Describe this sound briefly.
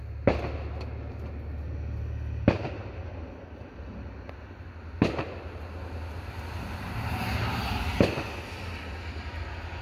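Fireworks going off.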